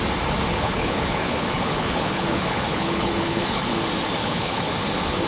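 Steady low rumble of idling emergency vehicles, fire engines and an ambulance with their engines running, with a faint hum over it.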